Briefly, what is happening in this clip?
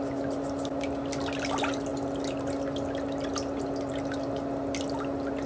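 A steady low hum, with faint, irregular ticks and scrapes of a metal pedicure pick working under a toenail.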